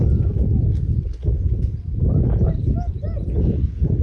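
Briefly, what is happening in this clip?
Clothes being scrubbed and wrung by hand in a plastic basin of water, with irregular sloshing and rubbing.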